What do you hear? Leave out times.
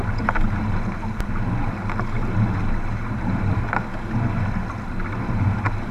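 Water sloshing and rushing at the waterline as sprint canoes are paddled, with wind buffeting the microphone. Occasional sharp clicks stand out above the water noise.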